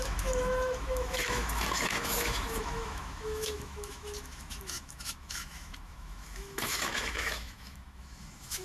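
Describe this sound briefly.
A mason's trowel spreading and smoothing wet latex-modified cement mortar over a patch of floor, in scattered scraping strokes.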